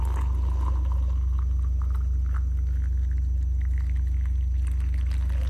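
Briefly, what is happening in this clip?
Hot chocolate poured into a glass tumbler.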